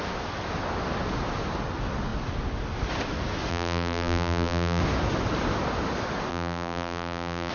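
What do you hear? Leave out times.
Heavy surf: big waves breaking and washing without pause, with wind.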